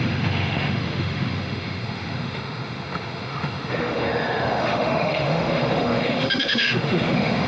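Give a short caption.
Outdoor camp ambience.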